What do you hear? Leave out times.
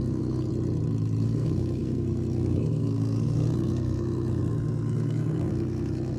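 Infiniti G37S's VQ37VHR V6 idling steadily through a custom 3-inch exhaust whose carbon fibre muffler has blown apart, its packing hanging out.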